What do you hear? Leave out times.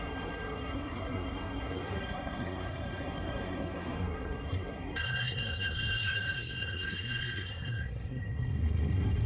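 Metra bilevel commuter train at a station platform: a steady low running hum.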